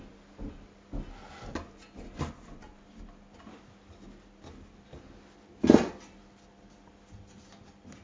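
Metal parts of a home-built thermomechanical generator being handled during disassembly: scattered light clinks, knocks and scrapes of metal on metal, with one louder clank about five and a half seconds in.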